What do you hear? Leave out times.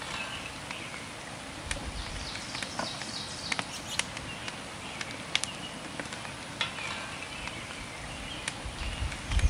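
Hot oil sizzling as rice kibbeh deep-fry in a cast iron pan: a steady hiss with small crackles, with wind rumbling on the microphone.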